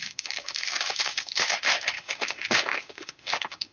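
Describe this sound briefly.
Plastic shrink wrap being torn off a sealed trading-card box by hand and the box opened, in irregular crinkles, crackles and rips.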